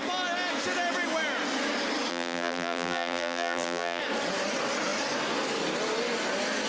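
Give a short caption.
Several USAC midget race cars racing on a dirt oval. Their engines overlap as a loud, continuous sound, each pitch repeatedly rising and falling as the cars throttle up and back off through the corners.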